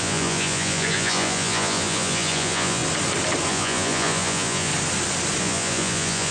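Steady, dense rush of water jets from a pole-and-line fishing boat's sprinklers spraying onto the sea surface, with a low steady hum of the boat's machinery beneath.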